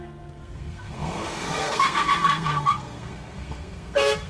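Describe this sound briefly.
Car horns sounding in a string of about six short honks, heard from inside a moving car over its engine and road noise.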